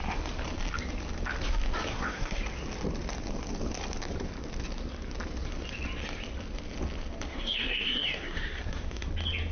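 Caged birds chirping over a charcoal fire burning in a brick grill pit, with scattered crackles and knocks as the coals are poked with a wooden stick, and a thump about one and a half seconds in. The sound cuts off suddenly near the end.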